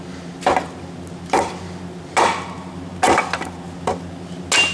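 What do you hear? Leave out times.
Hatchet splitting wood into kindling.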